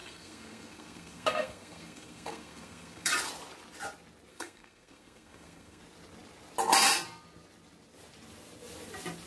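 A spoon scraping and knocking in an aluminium cooking pot as beef liver and lung pieces are stirred so they don't stick to the bottom, over a faint sizzle. A loud ringing clatter about six and a half seconds in as the glass lid is set back on the pot.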